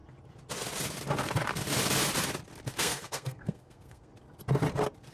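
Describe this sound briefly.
Kitchen cooking sounds.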